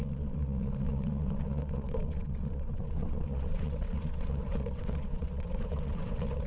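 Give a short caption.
Steady, heavy rumble of wind over the microphone of a camera riding on a cyclocross bike during the race, with the riding noise of the bike underneath.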